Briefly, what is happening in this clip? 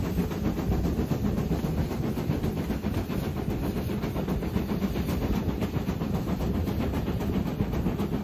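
Steam locomotive hauling a train.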